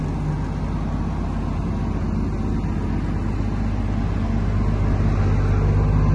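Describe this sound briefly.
Wirtgen W 100 F cold milling machine's diesel engine running steadily, a constant low hum, swelling slightly a couple of times.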